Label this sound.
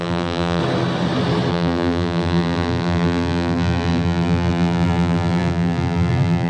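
turboprop aircraft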